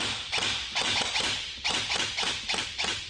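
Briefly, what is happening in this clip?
Upgraded Gel Blaster Frontier Honey Badger gel blaster, an electric spring-piston gearbox blaster, firing shot after shot through a chronograph.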